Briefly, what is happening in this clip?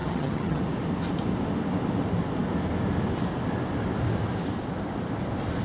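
Steady low rumble of outdoor background noise.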